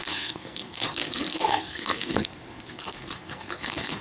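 Scissors snipping through a clear plastic packaging bag, the thin plastic crinkling with irregular crackles and snips.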